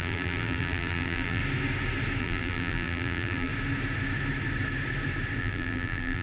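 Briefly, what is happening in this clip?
Helicopter in flight: steady engine and rotor noise with a high, steady whine.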